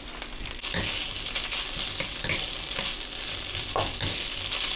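Beef slices sizzling in hot oil with garlic and fermented black beans in a nonstick frying pan, stir-fried with two wooden spatulas that knock against the pan a few times.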